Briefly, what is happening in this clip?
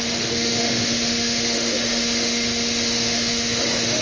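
Heavy tunnelling machinery running with a steady drone: a constant low hum under an even hiss.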